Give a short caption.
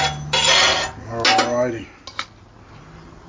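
Metal tongs and spatula clinking and scraping.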